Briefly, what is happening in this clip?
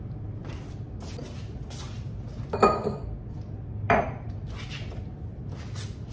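Glass jars and their lids clinking as they are wiped, handled and set down on a granite countertop, each knock ringing briefly. Several separate clinks.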